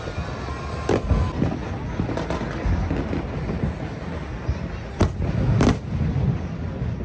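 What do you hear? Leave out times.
Aerial fireworks bursting.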